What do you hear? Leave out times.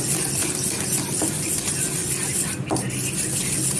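Wire whisk beating eggs in a stainless steel bowl: rapid, continuous clinking and scraping of the wires against the metal bowl.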